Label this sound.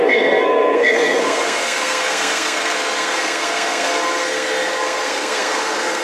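model train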